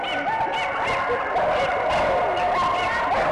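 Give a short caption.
Many flyball dogs barking and yipping at once, a steady loud din of overlapping high-pitched barks.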